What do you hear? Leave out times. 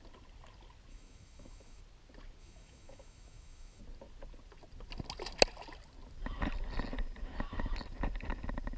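Spinning reel being cranked to bring in a hooked fish.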